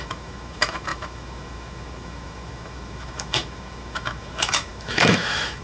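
Sharp little clicks and taps of plastic model-kit parts being pressed and handled, coming singly and in pairs with quiet between, more of them and louder near the end as the wing part is moved.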